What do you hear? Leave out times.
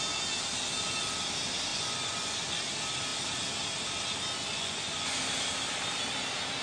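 Heavy earthmoving machine running, a loud steady rushing drone.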